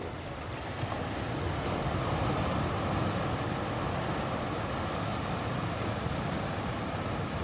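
Sea surf washing among shoreline boulders: a steady rushing that swells about one and a half seconds in and holds.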